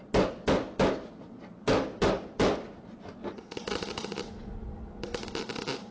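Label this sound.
hammer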